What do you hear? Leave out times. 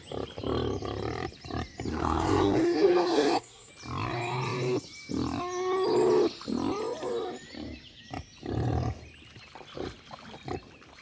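Sardinian wild boars (Sus scrofa meridionalis) grunting and calling off and on, with short pauses between the calls.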